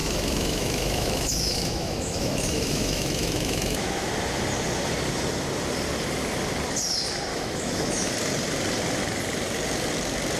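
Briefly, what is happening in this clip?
Onboard sound of a racing kart running flat out around an indoor track: its small engine keeps running at speed without a break.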